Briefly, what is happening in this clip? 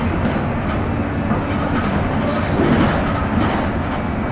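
Interior noise of a Jelcz 120M city bus driving at a steady speed: a constant low engine drone under tyre and road noise, with short faint high squeaks here and there.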